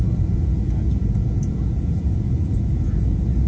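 Steady, deep rumble of a jet airliner's engines and airflow heard from inside the passenger cabin during the descent on final approach.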